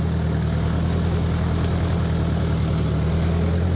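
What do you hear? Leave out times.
Ford 640 tractor's four-cylinder engine running steadily, heard from the driver's seat.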